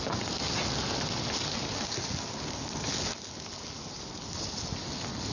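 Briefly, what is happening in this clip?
Pork chops sizzling on the wire grill of a disposable foil charcoal barbecue, the burning charcoal crackling under them with scattered sharp pops.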